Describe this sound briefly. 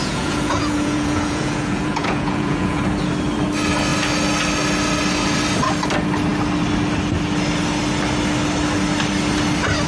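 Automatic melamine tableware edge-grinding machine running: a steady hum with scattered clicks and clacks of the mechanism.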